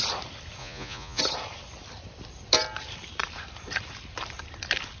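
A metal ladle scraping and knocking against a metal cooking pot as pork pieces are stirred, with four loud strokes about every second and a half and smaller ones between, over a steady low hiss.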